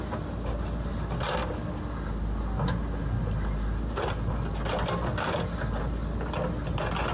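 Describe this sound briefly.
JCB backhoe loader's diesel engine running steadily while it digs, with a dozen or so short clanks and knocks from the working arm and bucket scattered through it.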